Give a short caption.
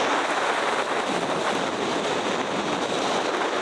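Strong gale-force wind blowing across the microphone over lake surf, with rows of waves breaking on the shore; a loud, steady rush of noise.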